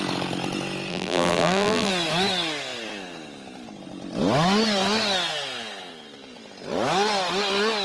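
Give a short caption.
Husqvarna 560XP two-stroke chainsaw revving to full throttle in short bursts, each rising and falling in pitch.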